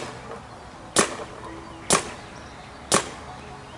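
Paintball marker firing single shots, five sharp cracks about a second apart.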